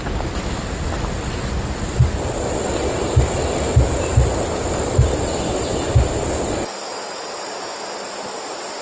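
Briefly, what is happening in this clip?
Insect chorus: a steady high-pitched buzz of insects in the woods.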